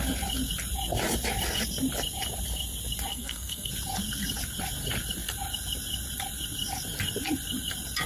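Eating sounds: chewing and lip smacks as food is taken by hand, heard as faint, irregular wet clicks and smacks.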